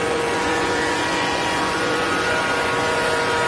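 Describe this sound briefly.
Rockwell Delta half-inch spindle shaper running a router bit in an ER20 collet, cutting a profile into picture-frame molding as the board is fed past the cutter. A steady motor whine with cutting noise over it.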